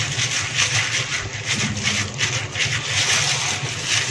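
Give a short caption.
Gloved hand mixing chicken wings in a thick wet marinade in a ceramic bowl: soft wet squishing and plastic-glove rustling, faint, over a steady low hum.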